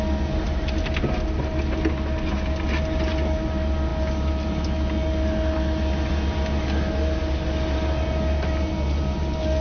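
Caterpillar 307E2 mini excavator heard from inside its cab, the engine running steadily with a high whine on top while the machine digs and swings buckets of soil. Faint knocks come now and then.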